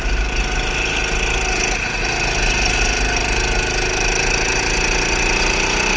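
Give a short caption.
A go-kart running at speed round a track, its motor note rising and falling as it accelerates and slows for corners.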